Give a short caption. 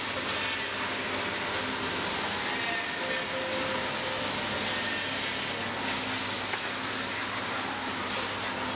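Bonnell spring assembly machine running, a steady, dense mechanical noise with a few faint thin whines and light clicks over it.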